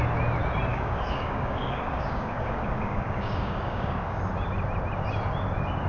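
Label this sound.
birds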